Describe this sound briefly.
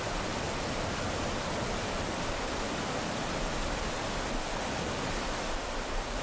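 A river in spate, white water rushing and churning under a stone bridge.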